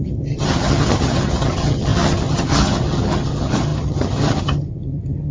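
Water being poured out in a steady splashing stream for about four seconds, cutting off abruptly near the end; a short knock comes right at the start.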